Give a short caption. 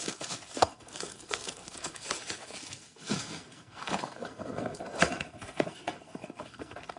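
Plastic shrink wrap being torn off a cardboard trading-card blaster box and crumpled.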